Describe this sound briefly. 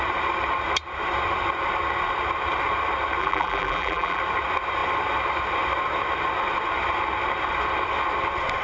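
Engine running steadily at idle, heard from on board a light modified pulling tractor as it is towed behind a farm tractor.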